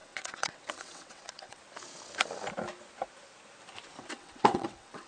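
Hands working a plastic TL-4M analogue multimeter: a string of short plastic clicks and knocks with light rustling, the sharpest click about four and a half seconds in.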